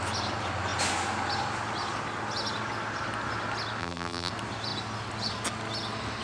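A small bird chirping, short high chirps about twice a second, over a steady low hum.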